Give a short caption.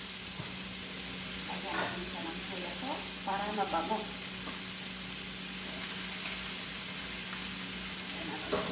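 Shrimp and sliced vegetables sizzling as they stir-fry in a wide pan, stirred and turned with a wooden spatula. A couple of sharp knocks stand out.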